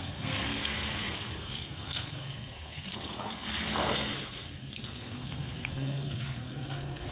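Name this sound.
insect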